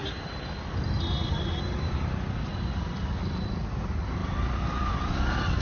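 Road traffic from inside the flow of vehicles: a steady low rumble of engines and tyres.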